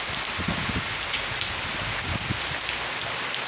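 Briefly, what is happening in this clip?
Steady rain falling, an even dense hiss sprinkled with small sharp drop ticks.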